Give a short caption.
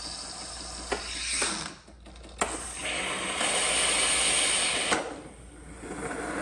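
Philips Saeco Xelsis SM7685 super-automatic espresso machine frothing milk, a steady mechanical hum and hiss as frothed milk runs from the carafe spout into a glass.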